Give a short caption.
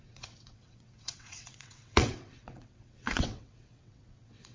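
Fingers squishing and poking a thick dish-soap-and-shampoo slime studded with foam beads in a plastic cup. The slime gives about a dozen sharp, wet pops and clicks at irregular intervals, with faint crackling between them.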